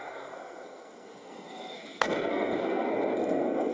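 Machine-gun fire in rapid bursts: one burst ends just after the start and another begins near the end. About two seconds in, a heavy mortar round goes off in a sudden loud blast that rolls on for about a second and a half.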